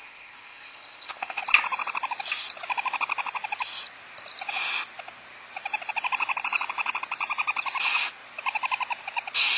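Barn owls calling in their tree-cavity nest: rapid chattering trains of calls that rise and fall in pitch, broken by about five short harsh hisses. A few faint chirps come near the end.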